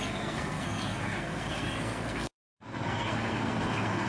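Steady low hum of an idling vehicle engine, with repeated short high chirps over it. The sound cuts out completely for a moment about two and a half seconds in.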